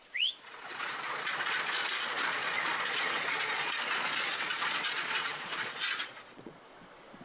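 A short rising whistle-like call, then a loud, dense rattling clatter of rapid clicks over a steady low hum, which cuts off suddenly near the end.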